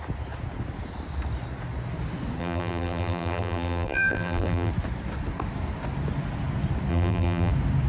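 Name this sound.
baseball glove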